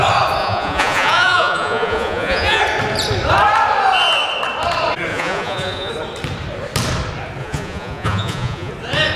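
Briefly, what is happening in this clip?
Indoor volleyball play echoing in a gymnasium: players' shouts and calls, sharp hits of the ball being served, passed and spiked, and sneakers squeaking on the hardwood floor.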